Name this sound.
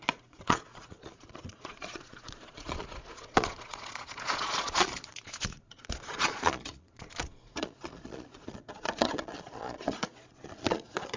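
foil packs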